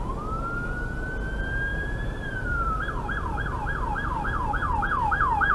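Emergency vehicle siren: a slow wail that rises, holds and falls, then switches about halfway through to a fast yelp of about four sweeps a second, over the low rumble of the idling car.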